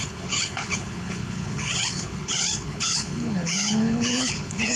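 Baby monkey giving repeated shrill, wavering squeaks, about two a second, while being soaped and washed by hand.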